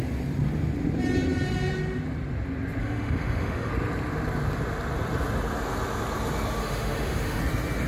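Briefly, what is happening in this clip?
Heavy trucks' diesel engines running as the lorries pull out one after another, the engine note rising as one accelerates away. There are a couple of short horn toots.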